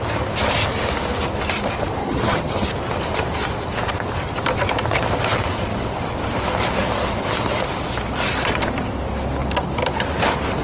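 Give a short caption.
Cord being wound and pulled tight in a lashing around two wooden poles: irregular rustling with small scrapes and clicks, over a faint steady hiss.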